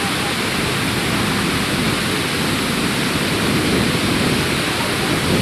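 A large waterfall, a heavy column of water plunging down a cliff, giving a loud, steady rushing noise that starts abruptly and holds even throughout.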